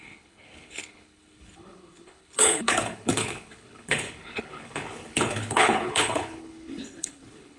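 Plastic ping-pong ball rolling and clattering through cardboard chutes, making a run of light, irregular knocks and taps that starts about two seconds in.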